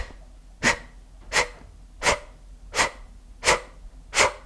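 A woman's short, forceful exhalations through the mouth, fire breathing (breath of fire), each puff driven by pressing in the abdominal muscles. Seven quick puffs in an even rhythm, about three every two seconds.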